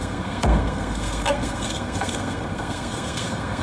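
Hand auger boring into a timber beam: the spiral bit cutting the wood gives faint crackling and a couple of small clicks, with one sharp knock about half a second in.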